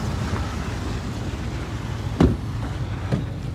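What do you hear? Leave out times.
A car door being worked.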